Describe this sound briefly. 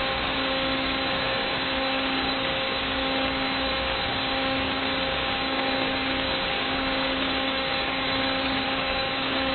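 Steady electrical hum and hiss in the recording's audio line, with no other sound.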